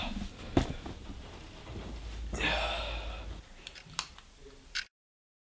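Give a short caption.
A person gasping hard on waking with a start.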